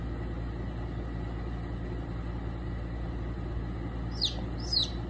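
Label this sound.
chick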